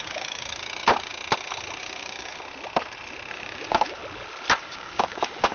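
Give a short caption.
Stones being set and stacked by hand to line a ditch: irregular sharp clacks and knocks, many of them, over a steady rush of flowing water.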